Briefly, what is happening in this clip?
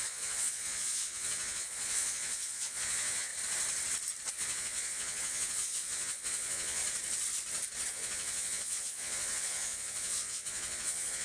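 A river dredge's pump engine runs steadily while its discharge pipe gushes a stream of water and gravel into a truck bed with a continuous rushing hiss. Pebbles clatter and shovels scrape through the wet gravel.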